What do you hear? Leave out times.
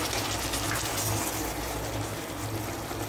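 Wooden spatula stirring eggplant and chicken liver in a rice cooker's inner pot, with scraping and occasional sharp knocks against the pot, over the food sizzling as it cooks and a steady low hum.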